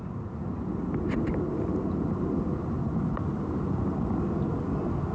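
Low, steady background rumble with two short clicks about two seconds apart.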